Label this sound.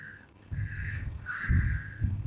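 bird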